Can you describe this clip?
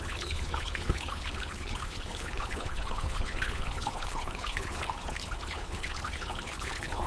sonido de un pequeño rio a las afueras de un pueblo en Oaxaca, Mexico. a diferencia del anterior este es un chapoteo mas pequeño de la corriente
sound of a small river on the outskirts of a town in Oaxaca, Mexico. unlike the previous one, this is a smaller splash of the current of the river